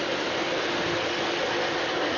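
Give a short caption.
O-gauge model freight train running on three-rail track with a steady rumble and clatter.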